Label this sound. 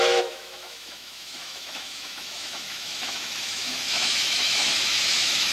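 steam locomotive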